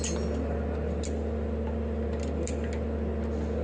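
A few scattered light metallic clicks as brake pads are worked out of a multi-piston disc brake caliper, over a steady low hum.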